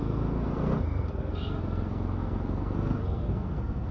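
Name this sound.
motorcycle engine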